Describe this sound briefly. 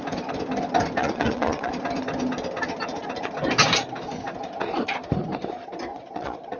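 A vehicle engine running steadily with rapid, even firing pulses.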